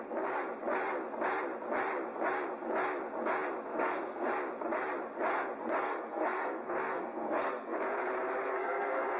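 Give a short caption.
Repsol Honda MotoGP bike's V4 racing engine running steadily at raised revs.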